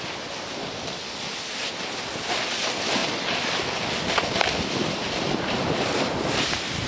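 Steady hiss of a rider sliding through powder snow, mixed with wind rushing over the microphone, with a few short scrapes along the way.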